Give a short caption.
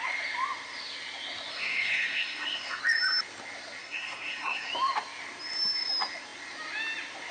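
Several woodland songbirds calling and singing at once.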